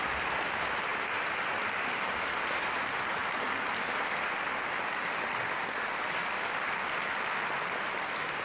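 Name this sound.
applause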